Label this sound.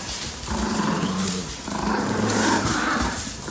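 puppy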